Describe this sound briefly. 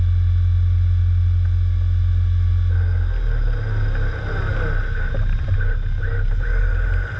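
Off-road trial vehicle's engine, heard from inside the cockpit, running steadily.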